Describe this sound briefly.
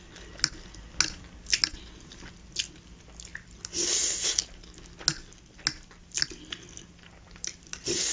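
A person eating instant noodles from a fork, close to the microphone.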